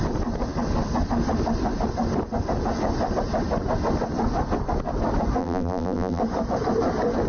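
Narrow-gauge steam locomotive hauling its train, its exhaust chuffing in rapid, even beats several times a second, with steam hiss.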